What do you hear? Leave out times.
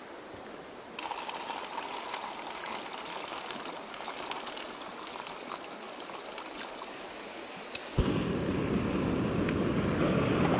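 Camp cooking on a backpacking gas stove.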